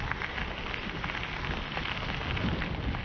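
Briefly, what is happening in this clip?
Bicycle tyres rolling over a loose gravel trail, a steady crunching crackle with wind buffeting the microphone.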